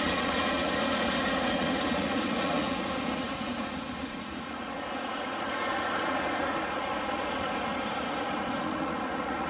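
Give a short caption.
Freight cars of a Florida East Coast Railway train rolling past on the rails.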